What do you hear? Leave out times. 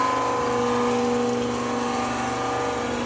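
Vertical-spindle surface grinder skimming a cylinder head face: the grinding wheel runs steadily across the metal with a continuous grinding hiss over the machine's hum, a few steady tones that swell and fade as the cut goes on.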